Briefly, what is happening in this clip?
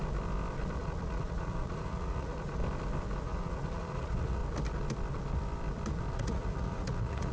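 Laptop cooling fan whose bearings are failing, a steady hum made of several tones.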